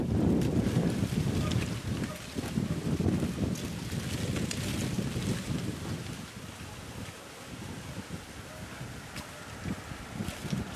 Autumn Bakio
Warm south wind in the trees and leaves running through the streets